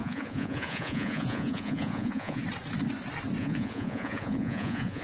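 Wind buffeting the camera microphone on a downhill mountain-bike descent, a steady low rush with quick rattles and knocks from the bike running over rough ground.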